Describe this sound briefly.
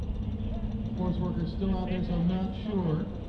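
A car's engine on an autocross course, its pitch climbing and dropping again and again as the driver accelerates and lifts between the cones.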